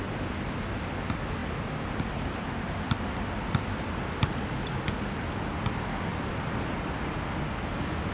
Huanhe S. Rd., Sanchong Dist., New Taipei City - Basketball
Basketball, Traffic Sound
Zoom H4n +Rode NT4
New Taipei City, Taiwan, 13 February 2012